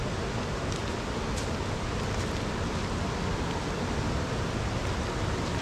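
Steady rush of a fast-flowing, swollen river, an even unbroken noise with no change in level.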